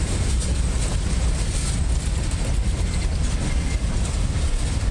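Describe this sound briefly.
Freight train cars rolling steadily past close by: a continuous low rumble of steel wheels on rail, with repeated clicks as the wheels pass over the rail joints.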